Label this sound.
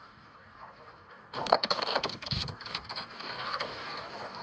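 ice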